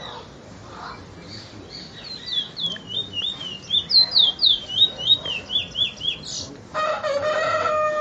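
Trinidad bullfinch singing: a fast run of about fifteen sharp, high, down-slurred notes, after a few faint notes. Near the end a steady, lower held tone with overtones sounds for about a second and a half.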